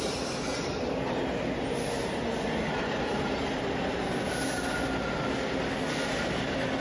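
TTC T1 subway train pulling into the station, its motor and wheel rumble growing louder as it approaches. A faint high whine joins about halfway through.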